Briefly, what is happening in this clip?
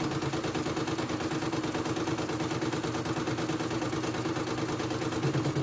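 CNY E900 portable embroidery machine stitching at speed.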